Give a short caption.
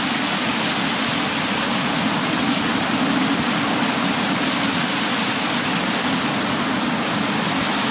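Ocean surf breaking and washing up the beach, heard as a steady, unbroken rush of water without distinct single crashes.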